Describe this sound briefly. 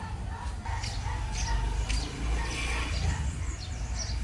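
Outdoor ambience of small birds chirping in short, high calls again and again, over a steady low rumble.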